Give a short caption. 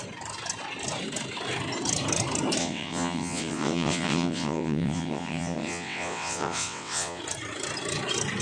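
Mahindra tractor's diesel engine running as the tractor drives past pulling a trailer, with the trailer rattling and clanking over the rough dirt track.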